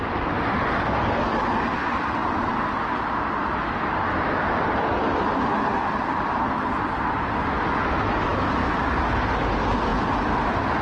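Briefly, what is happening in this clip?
Road traffic: cars driving past in a steady stream, the tyre and engine noise swelling and fading as each one goes by.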